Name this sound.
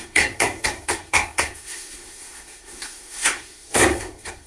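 dough patting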